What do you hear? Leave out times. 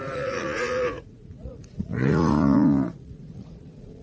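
African buffalo bawling: two long moo-like calls.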